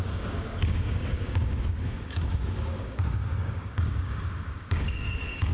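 Basketball being dribbled on a hardwood gym floor, a bounce about every eight-tenths of a second, with a brief high squeak about four and a half seconds in.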